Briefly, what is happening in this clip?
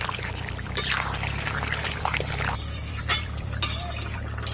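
Curry bubbling at a full boil in a metal wok over a wood fire.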